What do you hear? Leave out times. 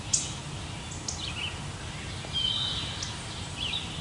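Several songbirds singing and chirping.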